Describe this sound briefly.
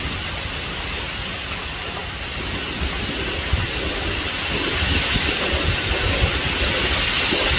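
Rain falling steadily in a constant hiss.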